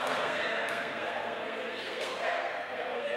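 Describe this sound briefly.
A basketball bouncing on a hardwood gym court, a few scattered bounces, with players' voices carrying in the large indoor hall.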